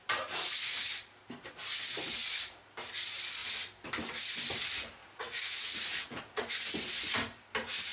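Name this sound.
wax scraper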